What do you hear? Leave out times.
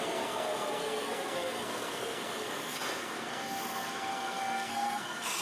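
Tobu 100 Series Spacia electric limited express arriving and braking to a stop: its traction motors whine in several pitches that glide and fall as it slows. A brief squeal and clicks come as it halts.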